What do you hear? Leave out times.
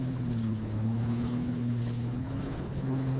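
Sea-Doo Fish Pro jet ski running at speed, its engine a steady hum that dips and rises slightly in pitch a few times, over the rush of spray and water along the hull.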